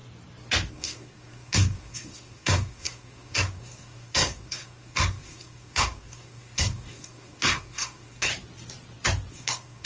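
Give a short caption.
Bare feet stamping on a paper sheet on a wooden floor.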